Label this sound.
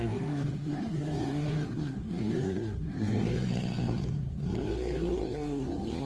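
ATV engine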